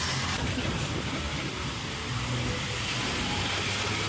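Engine and road noise of a songthaew, a pickup-truck baht bus, heard from its open rear bench as it drives along, with a steady low engine hum. A louder rush of traffic noise cuts off suddenly about half a second in.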